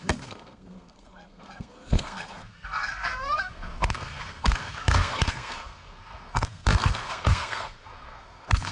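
Shotguns firing more than a dozen shots in quick clusters as a flock of geese honks overhead.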